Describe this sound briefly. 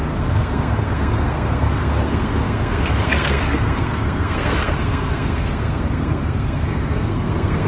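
Small waves lapping and washing over a pebble beach, with wind rumbling on the microphone.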